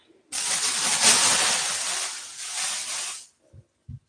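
A plastic bag of t-shirts rustling as it is rummaged through, a dense crinkling noise that starts about half a second in, lasts about three seconds, and stops abruptly.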